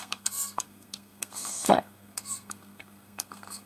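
Hand-held trigger spray bottle spritzing water onto dabs of paint on a palette to thin them: three short hisses, with small clicks of the trigger and a light knock about two seconds in.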